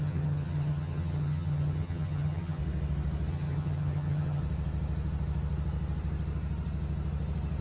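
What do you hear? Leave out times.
Exmark zero-turn mower's engine running steadily.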